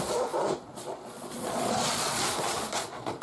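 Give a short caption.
Polystyrene foam packing insert being handled and lifted out of a cardboard box: scratchy rubbing and rustling of foam against foam and cardboard, louder in a couple of spells.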